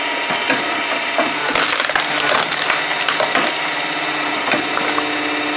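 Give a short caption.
Homemade firewood processing machine running steadily, with loud bursts of wood cracking and splintering as logs are split.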